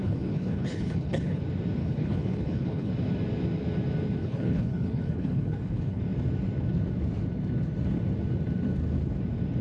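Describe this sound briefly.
Jet engines and rushing air of a Boeing 737 heard from inside the passenger cabin on the landing approach, a steady loud noise.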